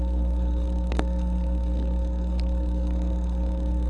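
Steady electrical mains hum on the chamber's sound system: a low, constant hum with higher overtones, and no speech. A few light clicks come through it, one right at the start, one about a second in and one past the middle.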